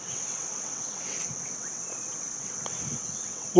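A steady high-pitched whine held on one pitch over a faint background hiss, with no pulsing or change.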